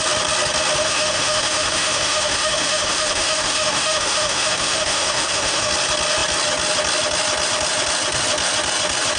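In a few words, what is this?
engine starter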